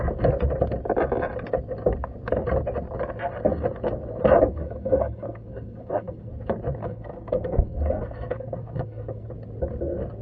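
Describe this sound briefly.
Underwater sound through a camera sitting in a crab pot on the seabed.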